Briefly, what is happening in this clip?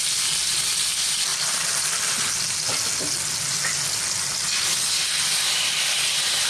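Fish steaks coated in green hariyali masala sizzling in oil on a flat iron pan.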